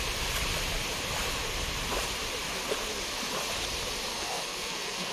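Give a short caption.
Steady rushing noise of sea surf on the beach, with a low wind rumble on the microphone.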